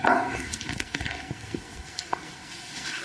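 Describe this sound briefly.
Someone chewing and handling toilet paper.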